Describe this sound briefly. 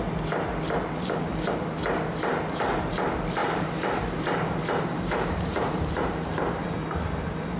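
Kitchen knife slicing an onion on a plastic cutting board: a few light taps.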